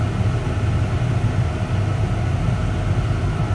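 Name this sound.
kitchen hum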